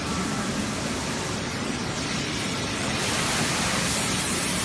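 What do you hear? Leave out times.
Steady industrial din of a hot-rolling steel mill line, with red-hot steel running on the roller tables.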